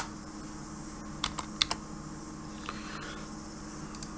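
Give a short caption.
A few scattered computer keyboard and mouse clicks.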